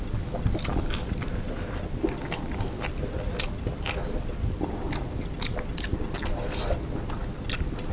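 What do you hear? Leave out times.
Two people chewing and eating rice and curry by hand, with frequent short, wet mouth clicks and smacks.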